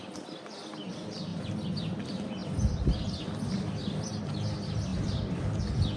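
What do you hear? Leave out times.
Many small birds chirping in a dense, continuous chorus of short chirps.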